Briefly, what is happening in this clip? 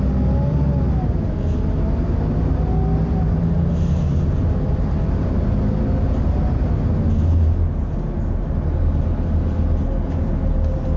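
Scania N230UD Enviro400 double-decker bus driving, heard from inside the passenger saloon.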